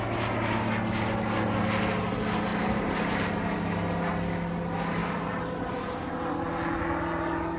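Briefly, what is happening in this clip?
BRM Aero Bristell B23 light aircraft with its Rotax 915 iS engine and propeller at full power on climb-out after take-off.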